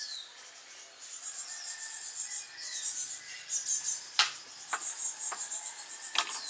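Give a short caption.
Birds chirping repeatedly in the forest.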